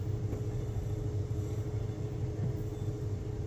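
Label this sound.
kitchen utensils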